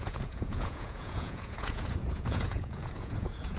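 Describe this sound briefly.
Mountain bike ridden fast down a dirt forest trail: wind buffets the action camera's microphone over a steady low rumble of the tyres on dirt, with frequent clicks and clatters from the bike over bumps.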